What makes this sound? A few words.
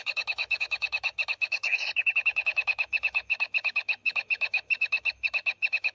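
bird chicks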